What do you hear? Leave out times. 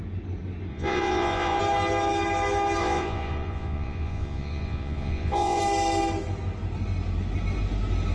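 Union Pacific diesel locomotive's multi-chime air horn sounding about six blasts, long and short, the warning for a grade crossing. A steady low rumble of the passing locomotives runs beneath the horn.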